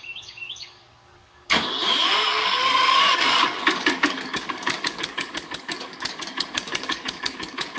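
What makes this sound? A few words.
small engine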